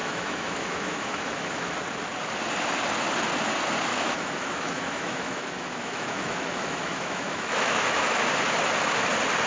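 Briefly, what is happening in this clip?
Shallow stream flowing over stones: a steady rush of water whose loudness steps up and down abruptly a few times.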